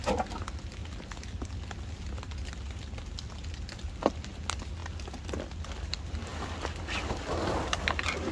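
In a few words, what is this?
poncho rustling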